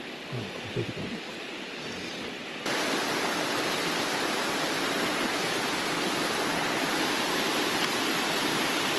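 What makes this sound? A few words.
stream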